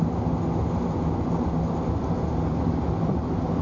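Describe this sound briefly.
Tokyo Wan Ferry car ferry under way, its engines making a steady low drone over an even rush of wind and churning wake water.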